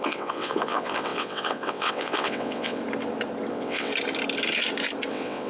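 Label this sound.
food packaging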